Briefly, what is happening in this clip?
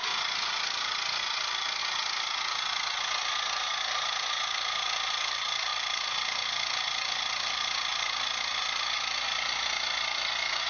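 Miniature 12-volt piston air compressor, converted into a vacuum pump, switching on abruptly and running steadily at an even pitch while it pulls a vacuum on a glass carboy.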